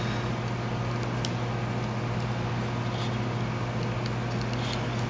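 A few faint, scattered clicks and light taps of clear acrylic case pieces being handled and pressed together around a small controller board, over a steady low hum.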